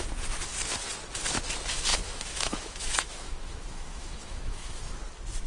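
Wind rumbling on the microphone, with several short rustles and scrapes from gloved hands and a jacket sleeve as a soil-covered find is handled and rubbed.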